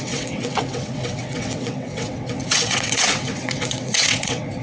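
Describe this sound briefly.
Husks being torn and peeled off ears of fresh corn by hand, in irregular rustling, tearing bursts, with a plastic bag crinkling now and then. Quieter pauses fall between the bursts.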